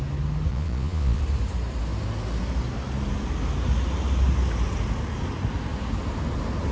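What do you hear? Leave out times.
Suburban street traffic.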